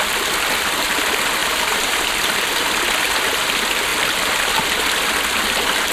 At the mills dam. The sound of the mill stream water floating thru and over the closed dam gates.
Enscherange, Staudamm, Wasser hinter Damm
Auf dem Staudamm. Das Geräusch des Wassers das übr und durch die geschlossenen Dammplatten fließt.
Enscherange, Rackes Millen, l’eau derrière le barrage
Le barrage du moulin. Le bruit de l’eau du ruisseau du moulin coulant à travers et par dessus les portes fermées du barrage.
Enscherange, Luxembourg, 23 September